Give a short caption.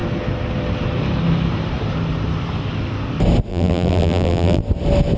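The twin Rotax 4-TEC four-stroke engines of a Sea-Doo Islandia jet boat running at speed, a steady drone with a held engine tone.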